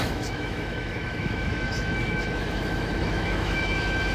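White Pass & Yukon Route locomotive 3001 standing and running at close range: a steady, loud rumble with a constant high whine over it.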